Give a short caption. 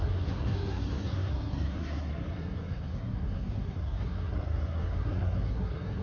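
Steady road traffic on a busy multi-lane city street: a continuous low rumble of trucks, buses and cars.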